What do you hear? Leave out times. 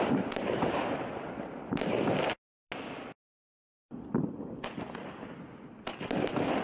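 Consumer firework barrage cakes (8-shot cakes) firing: sharp reports in rapid, uneven succession, each one trailing off.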